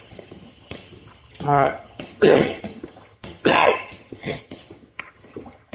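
A man coughing: a short voiced grunt, then a sharp cough about two and a half seconds in, the loudest sound, and another cough with a rising-and-falling voiced tail near four seconds.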